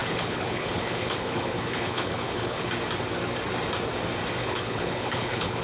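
Scotch-tension spinning wheel running as it is treadled, putting twist into the leader and fibre: faint ticks about once a second over a steady hiss.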